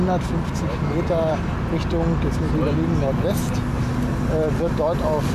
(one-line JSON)
{"title": "Berlin, Marx-Engels-Forum - Interview", "date": "2010-09-07 13:25:00", "description": "by chance, ive listened to an interview held with a person in charge", "latitude": "52.52", "longitude": "13.40", "altitude": "38", "timezone": "Europe/Berlin"}